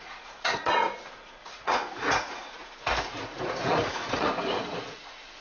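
Starfrit electric pressure cooker being handled and turned upside down, its plastic and stainless-steel body knocking and clunking against the countertop several times, loudest about a second in and again about three seconds in.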